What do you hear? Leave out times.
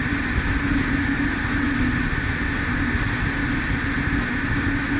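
Aerojet Rocketdyne RL10 liquid-hydrogen/liquid-oxygen rocket engine firing on a test stand: a loud, steady roar with a deep drone under a hissing rush.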